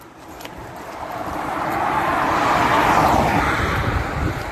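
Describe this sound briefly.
An SUV driving past close by on the road.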